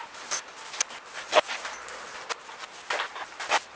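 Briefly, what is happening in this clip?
Glue being spread by hand along wooden mast staves: irregular light scrapes and clicks.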